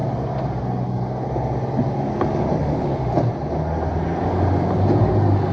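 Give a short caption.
Land Rover Defender 110's engine running at low revs as it crawls off rock steps and on along a dirt track, its note rising and falling with the throttle. Occasional knocks and clunks come from the vehicle over the rough ground.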